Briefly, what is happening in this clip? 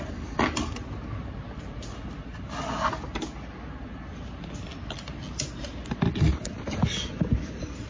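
Handling sounds at an acrylic ant enclosure.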